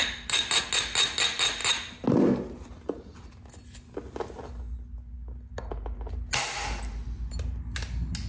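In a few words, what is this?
flint knapping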